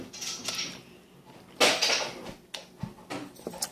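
Plastic candy wrapper crinkling as it is handled, in a few short bursts, the loudest about one and a half seconds in, with a few small clicks after.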